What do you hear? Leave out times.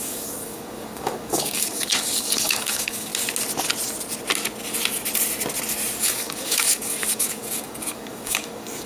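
Lined notebook paper being folded and creased by hand: irregular crinkling and rustling with many short, sharp crackles as the folds are pressed.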